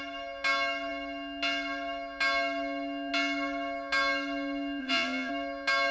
Park Dugave, Ulica Svetog Mateja, Zagreb, Hrvatska - Church bells
Snow falls on my umbrella as I record the chiming of the bells.Recorded with Zoom H4n.